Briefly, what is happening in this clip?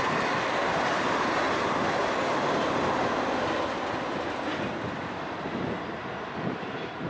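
Container wagons of a long intermodal freight train rolling past close by, their steel wheels rumbling and clattering on the rails with a faint high squeal.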